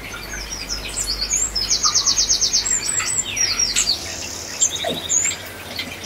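Small birds chirping, with a fast, high trill of rapidly repeated notes about one and a half seconds in.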